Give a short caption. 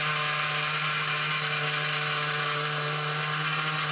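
Chainsaw mounted in an Alaskan chainsaw mill running at full throttle under load, ripping lengthwise through a log.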